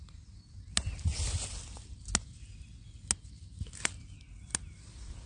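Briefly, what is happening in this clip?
Dandelion flower stems snapping as the heads are picked by hand.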